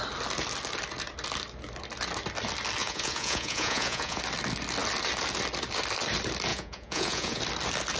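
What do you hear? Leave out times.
Thin plastic packaging bags crinkling and rustling as they are handled and opened.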